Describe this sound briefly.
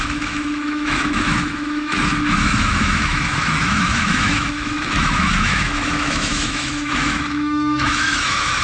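Onboard sound of an HSP XSTR Pro electric RC car driving on a 3-cell LiPo: the motor whines, rising and falling in pitch as the car speeds up and slows, over the noise of the tyres on concrete, leaves and grass.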